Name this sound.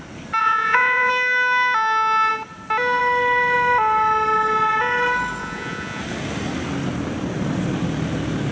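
ambulance siren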